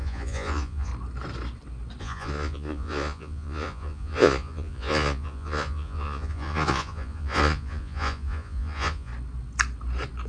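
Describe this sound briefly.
Ice being bitten and chewed close to the microphone.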